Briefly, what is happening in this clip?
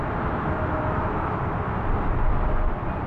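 Jet airliner engines.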